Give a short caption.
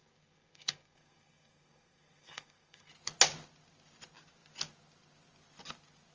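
Trading cards handled and flipped one by one: scattered short clicks and slides of card stock, about nine in all.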